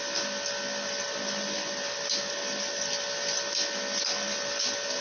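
Steady electrical hum with a handful of short clicks and crackles from eating paper-wrapped egg rolls: bites, chewing and the paper wrapper being handled. The clicks come mostly in the second half.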